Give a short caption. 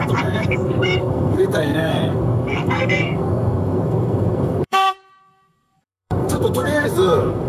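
Steady wind and engine noise of motorcycles riding at speed on an expressway.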